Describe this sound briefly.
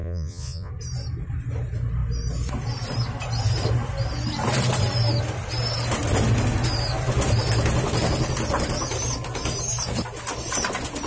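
Domestic fancy pigeons bathing in a shallow tub of water: wings flapping and splashing in busy spells, with pigeons cooing.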